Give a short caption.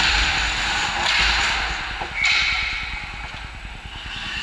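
Ice hockey play: skate blades scraping and carving across the ice.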